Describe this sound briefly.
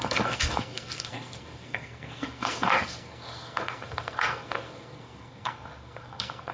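A corgi working a plastic watermelon-shaped puzzle feeder with its nose: irregular clicks and clatters of the plastic pieces being pushed and lifted, in short flurries.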